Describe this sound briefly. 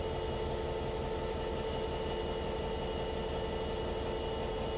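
EMD 12-710G3C-EC twelve-cylinder two-stroke diesel prime mover of an F59PHI locomotive idling steadily: a fast, even throb with a steady whine over it.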